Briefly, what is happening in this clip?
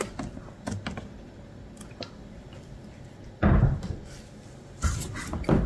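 Light clicks and knocks of things being handled.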